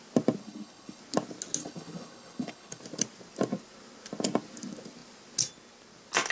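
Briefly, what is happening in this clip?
Hard plastic clicking and tapping as the Kenner Batman figure's power pack accessory is handled and pressed onto the figure's back.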